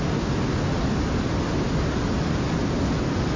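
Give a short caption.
River water rushing through a cascade in a narrow rock gorge: a loud, steady rush of whitewater.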